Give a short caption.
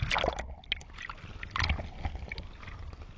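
Water sloshing and splashing around a kiteboard and rider, with sharp slaps of water now and then.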